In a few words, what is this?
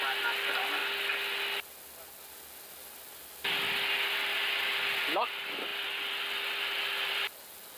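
radio hiss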